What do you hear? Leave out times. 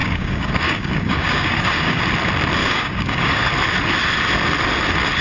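Skydiving freefall wind rushing over a helmet-mounted camera's microphone: a loud, steady rush of air at terminal velocity.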